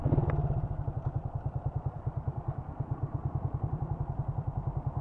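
1999 Honda CG Titan's single-cylinder four-stroke engine idling with a steady, even, rapid pulse.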